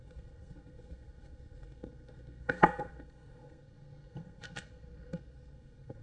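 Small hand-handling clatter of a screwdriver and speaker parts on the PVC-pipe speaker enclosure: a quick cluster of sharp knocks about three seconds in, then a few fainter clicks.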